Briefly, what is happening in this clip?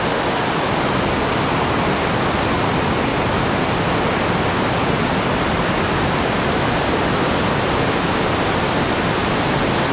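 A swollen river in flood rushing past: a steady, unbroken noise of fast-moving water that does not rise or fall.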